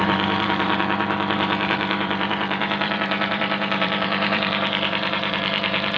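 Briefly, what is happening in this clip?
Simulated ship diesel engine sound: a steady, low engine drone with a strong hum.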